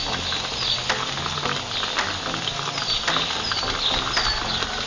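Small birds chirping over and over in short, falling chirps, with light clicks of forks against a stainless steel tray.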